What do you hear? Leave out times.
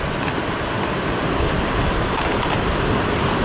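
Ocean surf washing steadily, with wind buffeting the microphone.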